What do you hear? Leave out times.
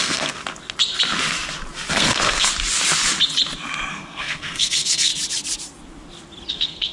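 Tent door being unzipped and nylon tent fabric rustling as the flap is pushed open from inside, in irregular scraping bursts.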